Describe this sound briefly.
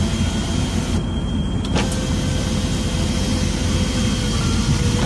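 Electric sunroof motor of a 2008 SsangYong Rexton running with a steady whine in two runs.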